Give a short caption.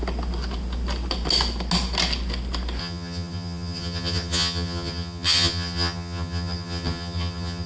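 Scattered light clicks and taps of 3D-printed plastic rings knocking against each other as they are handled and pressed together.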